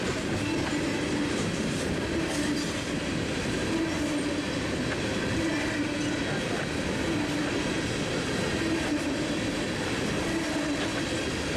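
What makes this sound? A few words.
freight train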